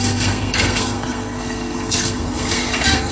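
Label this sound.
kitchen utensils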